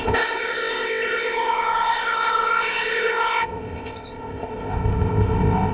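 A vehicle horn sounds one long, steady blast of about three seconds on a single pitch, then cuts off abruptly, leaving the street traffic noise.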